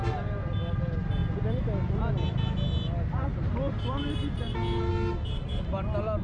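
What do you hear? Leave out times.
Vehicle horns honking in street traffic.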